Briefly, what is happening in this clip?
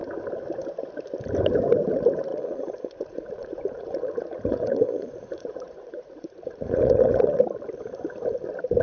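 Scuba regulator exhaust bubbles heard underwater.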